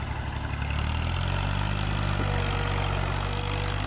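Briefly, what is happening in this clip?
Massey Ferguson tractor's diesel engine hauling a trolley heavily loaded with sugarcane.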